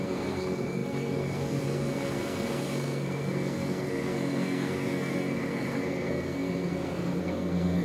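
Steady ambient soundscape: a low, unchanging droning hum over a constant hiss, with a brief swell of hiss about two seconds in and a faint high chirp near the end.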